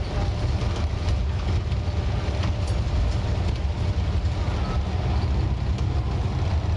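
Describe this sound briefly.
Scania N94UD OmniDekka double-decker bus's diesel engine running steadily with a deep, even drone, heard from inside the upper deck, with a few faint clicks and rattles from the body.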